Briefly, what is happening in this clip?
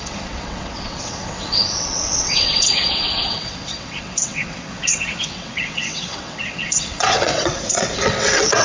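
Utensils clattering and scraping against a cooking pot in three short bursts while biryani is being layered.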